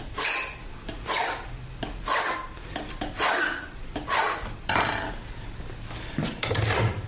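Hand file strokes on a key blank held in grips, about one stroke a second, each with a short metallic ring: the cuts are being deepened where the impression marks showed. Near the end, quick light clicks and rattling as the key is worked in the euro profile cylinder lock.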